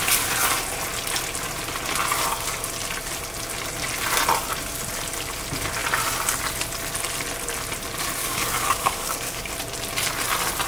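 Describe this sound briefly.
Pan of vegetables cooking over high heat in milk and ghee.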